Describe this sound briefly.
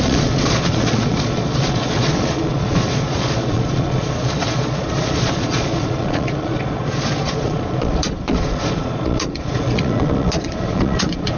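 Plastic garbage bag crinkling.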